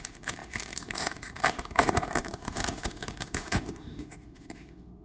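Foil wrapper of a Pokémon card booster pack being torn open and crinkled by hand: a dense crackle of tearing, rustling foil for about four seconds, which then dies away to quiet.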